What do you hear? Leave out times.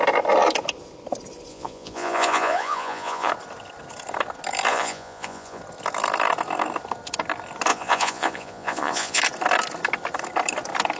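Irregular scraping, tapping and clicking of hand tools against a wall, in uneven bursts, from scraping off and filling nail holes.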